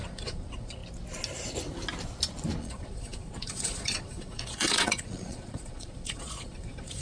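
Close-up eating sounds: udon noodles drawn into the mouth and chewed, with light clicks of chopsticks against bowls. One short, much louder noise comes about four and a half seconds in.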